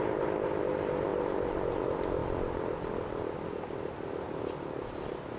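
10/12-port ACA Allertor 125 rotating warning siren winding down at the end of its alert signal. Its two-note chord slides slowly lower in pitch and fades, breaking up into a rough rumble by the end.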